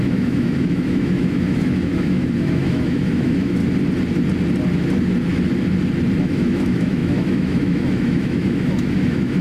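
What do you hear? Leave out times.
Steady cabin noise inside a Boeing 787-8 taxiing after landing: a low, even hum from the engines at taxi power, with a fainter hiss above it.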